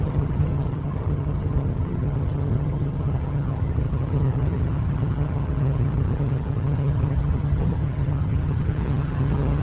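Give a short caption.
Steady wind rumble on the microphone of a moving bicycle, with city traffic noise.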